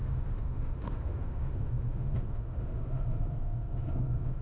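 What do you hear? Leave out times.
Kanazawa Seaside Line rubber-tyred automated train running, heard inside the car: a steady low rumble.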